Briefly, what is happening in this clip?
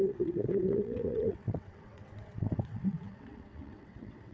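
A pigeon cooing in long, wavering coos, about three drawn-out phrases.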